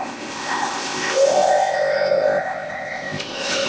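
Beach ambience: people's voices, with a few long held calls overlapping for a second or two near the middle, over a steady wash of surf and crowd noise.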